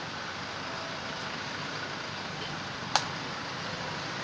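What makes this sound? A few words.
traffic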